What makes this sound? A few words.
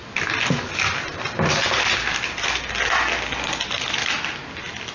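paper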